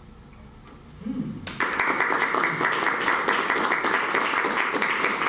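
Applause: after a short hush, many hands start clapping about one and a half seconds in and keep going steadily.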